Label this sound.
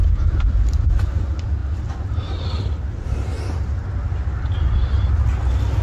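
metal parts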